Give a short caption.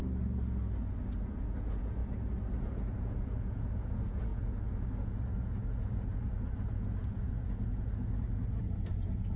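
Turbocharged LS V8 of a 1969 Camaro, heard from inside the cabin, pulling up through the gears of its six-speed manual.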